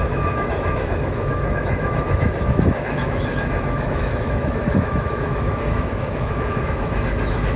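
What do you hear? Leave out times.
BNSF coal train's hopper cars rolling past: a steady rumble of steel wheels on rail with a thin, steady high whine over it and an occasional sharp knock.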